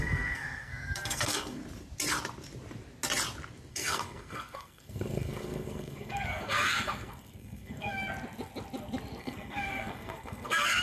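Chickens clucking and calling in short, repeated notes, with a longer, louder call about six seconds in. A few sharp clicks come in the first half.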